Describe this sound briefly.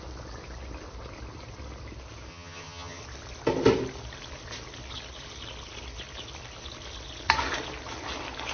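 Pork and coconut milk simmering and sizzling in a stainless steel wok.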